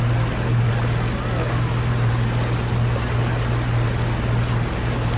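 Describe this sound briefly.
A boat's engine running steadily under way as a low, even hum, with a haze of water and wind noise over it.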